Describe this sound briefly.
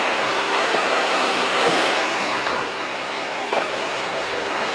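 Sea surf breaking and washing against a rocky shore.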